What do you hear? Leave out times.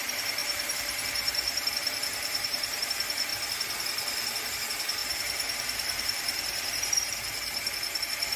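Tramontina 10.8 V cordless drill-driver running continuously as its twist bit bores through a ceramic roof tile, in plain rotary drilling without a hammer mode.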